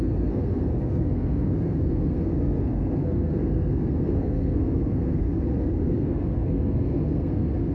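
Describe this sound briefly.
Steady cabin noise of a jet airliner on its descent to land: jet engine and airflow noise heard inside the cabin at a window seat, a deep, even rumble that holds unchanged.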